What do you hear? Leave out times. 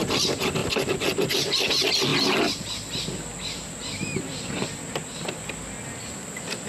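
Birds calling with many short rising chirps over a steady high-pitched insect drone.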